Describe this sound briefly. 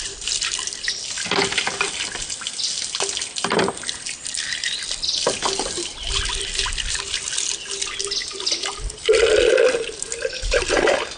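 Water dripping and splashing, with scattered knocks from handling.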